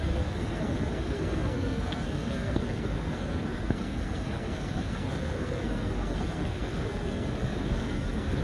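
Outdoor city-square ambience: a steady hiss and low rumble, with faint distant voices.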